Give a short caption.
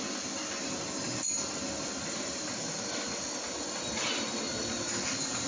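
Semi-automatic long cotton wick machine running steadily: a motor hum under a hiss.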